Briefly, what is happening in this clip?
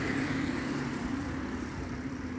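Street traffic: a motor vehicle's engine runs close by with a steady rush of road noise.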